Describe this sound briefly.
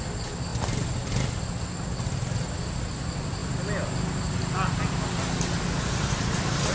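Steady background din of distant traffic, with a low engine hum and faint, indistinct voices over a thin steady high tone.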